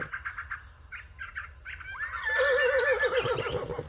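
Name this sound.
horse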